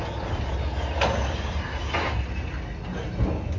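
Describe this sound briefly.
KMZ passenger elevator heard from the roof of the car: a low rumble of travel.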